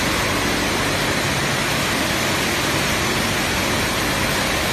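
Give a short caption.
Stainless-steel tube mills running: a steady, even machine din from the motors and roll stands of the production line.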